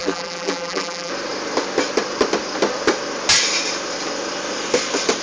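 Improvised drum set of household containers and a metal pan struck with sticks: irregular knocks at an uneven beat, with one louder, brighter metallic clash about three seconds in.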